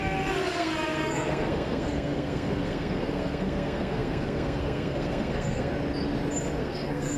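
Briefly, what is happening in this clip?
Electric commuter train running at speed, heard from inside the carriage: a steady rumble of wheels on rail with a steady motor whine and scattered light clicks.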